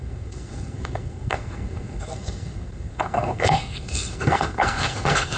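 Paperboard eyeshadow palette packaging being unfolded by hand. It is faint for about three seconds, then comes a flurry of paper rustles and clicks with one sharp snap of the card near the middle.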